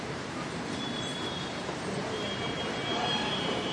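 Steady background noise, an even hiss-and-rumble, with a faint thin high tone that comes in briefly about a second in and again from the middle on.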